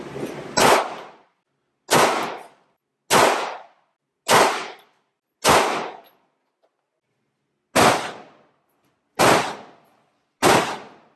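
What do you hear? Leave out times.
Pistol shots in an indoor shooting range.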